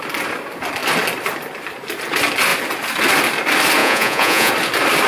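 Plastic poly mailer bag crinkling and rustling as it is gripped and pulled open by hand, in irregular crackles that grow louder and denser about halfway through.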